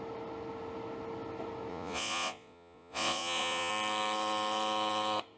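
TIG welding arc buzzing: a short burst about one and a half seconds in, then after a brief gap a steady buzz of about two seconds that stops shortly before the end. A steady hum runs before the arc is struck.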